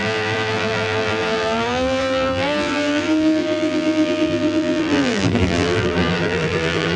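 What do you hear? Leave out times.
Snowmobile engine heard from an onboard camera, revving up and holding at high revs.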